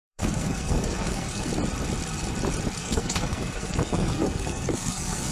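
Wind rushing over a bicycle-mounted camera's microphone, with tyre noise on asphalt, while riding. It comes in suddenly after about half a second of silence at the start.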